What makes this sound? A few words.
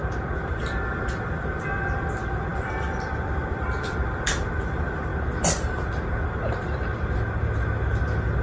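dog chewing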